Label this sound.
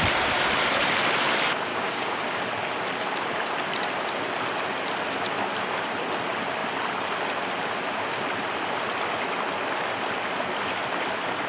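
stream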